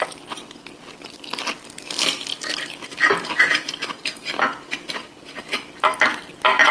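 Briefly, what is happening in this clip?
A person chewing close to the microphone: faint, scattered crunchy clicks.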